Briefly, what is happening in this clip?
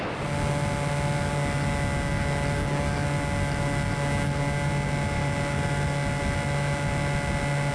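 Wind rushing over the Falcon Evo RC model plane's onboard camera, with no motor heard.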